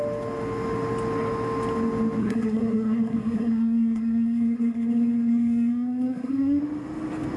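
Airbus A220-300's Pratt & Whitney PW1500G geared turbofan engines heard from inside the cabin while taxiing, a steady whine with several held tones. A lower tone comes in about one and a half seconds in and rises slightly near the end as thrust changes.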